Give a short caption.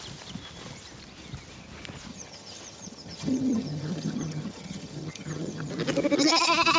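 Zwartbles lambs bleating: several calls.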